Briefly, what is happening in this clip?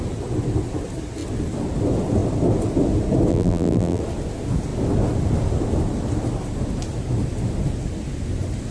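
A long roll of thunder from a nearby thunderstorm.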